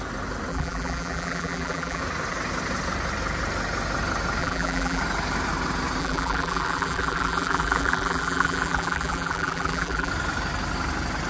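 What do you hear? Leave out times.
MAN TGL 8.180 box truck's four-cylinder diesel engine idling steadily.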